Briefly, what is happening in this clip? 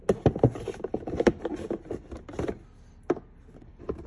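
Flathead screwdriver prying a plastic organizer insert off its retaining tabs in a Ridgid tool box lid: an irregular run of sharp plastic clicks and knocks with scraping between them, as the tabs are worked loose.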